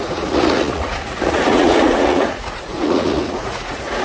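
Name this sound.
wind and snow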